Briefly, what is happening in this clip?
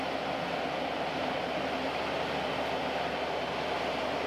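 A TYM tractor's diesel engine running steadily as the tractor creeps forward to line its front loader up with a set of pallet forks.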